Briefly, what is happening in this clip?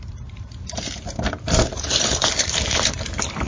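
A bunch of keys jangling and clicking as a key is worked into a doorknob lock, with a few short high squeaks.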